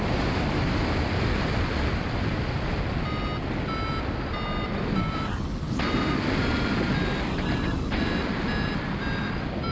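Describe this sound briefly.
Wind rushing over the microphone in flight, in loud gusts.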